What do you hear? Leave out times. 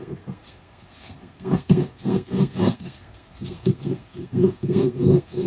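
Ink pen scratching on paper in many quick, short hatching strokes, faint, laying in tabby stripes on a sketch.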